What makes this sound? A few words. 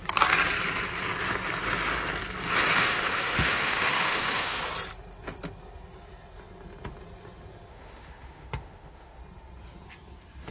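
pot stirring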